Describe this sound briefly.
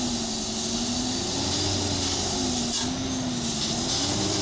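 Loaded Mitsubishi Fuso diesel truck coming down a steep, narrow cut: its engine note wavers up and down over a steady hiss, growing louder as it nears. A few sharp knocks stand out along the way.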